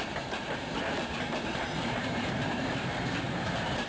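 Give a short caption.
Passenger train passing close by, a long line of coaches rolling past with the wheels clattering over the rail joints.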